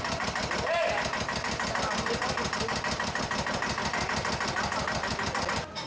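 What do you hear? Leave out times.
Old tractor engine idling with a fast, regular beat under crowd chatter.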